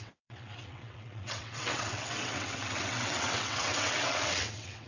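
Knife slicing through the packing tape along the top of a cardboard box: a scratchy rasp of about three seconds, with a few sharp clicks.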